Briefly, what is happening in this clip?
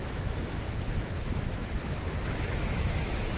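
Steady rushing of water: hot spring water pouring from a broken supply pipe and cascading over iron-stained rocks, mixed with a fast-flowing river.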